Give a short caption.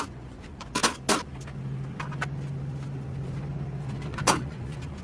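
Sharp metallic clicks and clinks of hand tools and bike parts, about seven of them, as a dirt bike's seat and muffler are taken off.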